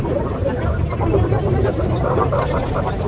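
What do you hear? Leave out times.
Busy outdoor street-market background: faint chatter of passers-by over a low, steady rumble of street noise.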